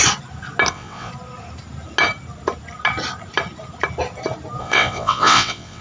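Young squirrel gnawing and nibbling fresh coconut meat in a half coconut shell: irregular small sharp clicks and scrapes, with a few brief rustles.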